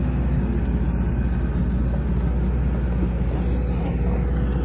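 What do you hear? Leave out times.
Isuzu NPS 75-155 4x4 truck's turbo-diesel engine running steadily.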